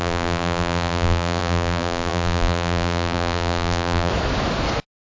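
Steady rush of a mountain stream's flowing water, with low rumbling wind noise on the microphone; it cuts off suddenly about five seconds in.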